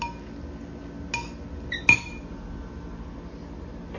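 Metal cutlery clinking against a ceramic salad bowl and plate while salad is served: a few sharp clinks, the loudest about two seconds in.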